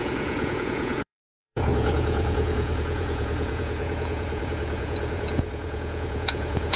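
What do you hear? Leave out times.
Rice combine harvester's engine running steadily at idle.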